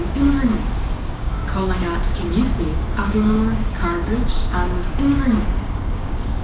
Soundscapes > Other
Pitlochry Railwaystation
Once again: the titel says it all: Pitlochry Station. The train from south going to Inverness. Just made it in time to start the recording. Sony PCM-M10 and them binaural Ohrwurm microphones and all that in autumn.
binaural, railway, railwaystation, train